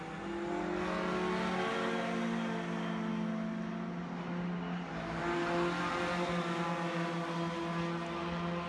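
Two racing pickup trucks passing at speed, their engines running hard. The engine sound grows louder about half a second in and peaks again around six seconds as they come close.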